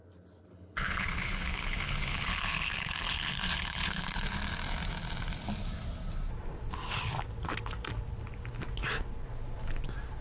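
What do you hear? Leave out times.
Soft rustling and scattered clicks of a plastic bag, noodles and chopsticks against a plastic takeaway bowl.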